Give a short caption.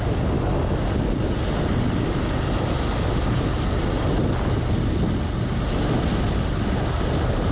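Steady rush of wind buffeting the microphone while moving at riding speed, over road noise from tyres rolling on asphalt.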